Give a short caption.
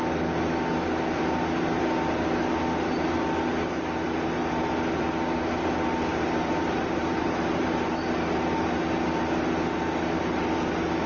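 Mazak IVS-200 CNC vertical turret lathe running under power: a steady machine hum with several fixed tones that holds level throughout.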